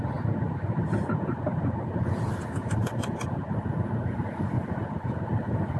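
Car engine idling, heard from the footwell inside the cabin as a steady low hum, with a few faint clicks in the middle.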